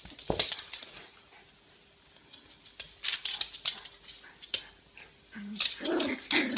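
Puppies play-fighting: scuffling knocks and clicks, then short yips and growls near the end.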